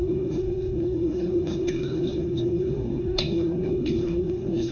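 A person eating with their fingers: soft chewing with scattered, irregular wet mouth clicks and smacks, one sharper click about three and a half seconds in. A steady hum runs underneath.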